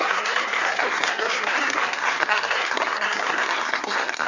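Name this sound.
audience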